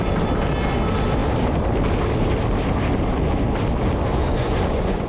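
Passenger train running at speed, heard from an open doorway: a loud, steady rumble and rushing noise from the wheels on the rails and the passing air. The sound drops off abruptly just before the end.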